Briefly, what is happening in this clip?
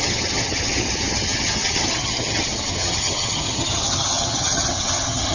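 Fountain jet of sulphur spring water splashing into a stone basin: a steady rushing hiss.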